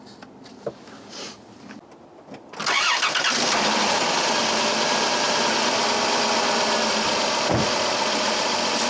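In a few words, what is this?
car engine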